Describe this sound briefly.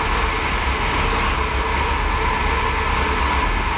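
Airbus AS350 B3e helicopter with its Arriel 2D turboshaft and rotor running steadily in flight: a loud, continuous noise with deep rumble and a few held tones, unchanging throughout.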